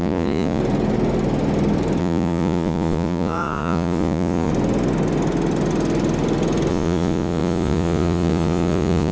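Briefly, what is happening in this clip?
A river boat's engine running steadily at cruising speed as the narrow wooden boat moves along, with a constant hum and no change in pace.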